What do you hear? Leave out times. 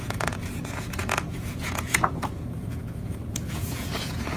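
Pages of a picture book being handled and turned: scattered soft paper rustles and light scrapes.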